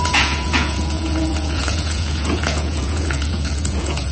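Whole spices, curry leaves and chopped green chillies sizzling in hot ghee in a pot: the tadka (tempering) stage of a kadhi, a steady hiss with scattered small crackles. A single sharp clack comes about a third of a second in.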